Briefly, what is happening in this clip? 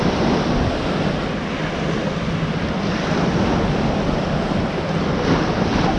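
Small ocean waves breaking and washing up on a sandy shore.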